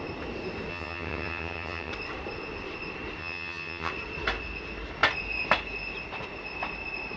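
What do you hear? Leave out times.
Passenger train running along the track, heard from an open coach doorway: steady rolling noise with a continuous high-pitched wheel squeal.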